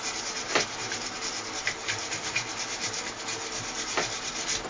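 A brush scrubbing back and forth inside a solvent-wet pistol slide (HK USP Expert), making a steady run of quick scratchy strokes. There are two sharper knocks, about a second in and near the end.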